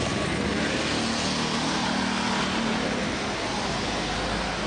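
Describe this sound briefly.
Busy city street: road traffic passing, with the voices of people walking by.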